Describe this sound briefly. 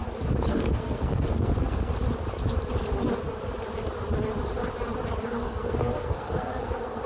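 Honeybees from an opened nucleus colony buzzing in a steady, dense hum.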